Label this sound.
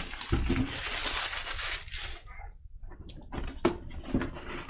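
plastic wrap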